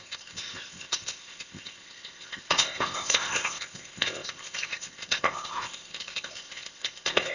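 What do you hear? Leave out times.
Vegetables sizzling in a frying pan while a metal spatula stirs and scrapes them.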